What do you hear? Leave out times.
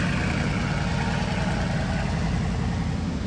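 A vehicle engine running steadily close by, with a strong, even hum.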